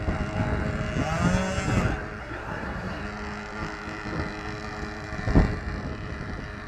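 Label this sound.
wind noise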